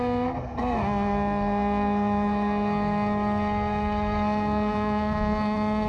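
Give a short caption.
Subaru BRZ race car's 2.0-litre flat-four engine, with an aftermarket header and Invidia single-exit catback, heard from inside the cabin under full throttle.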